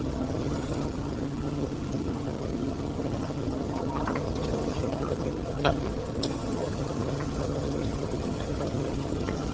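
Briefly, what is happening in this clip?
Chicken tinola with bottle gourd simmering in a pan on a gas burner: the broth bubbles softly and steadily, with a few faint clicks, over a low steady hum.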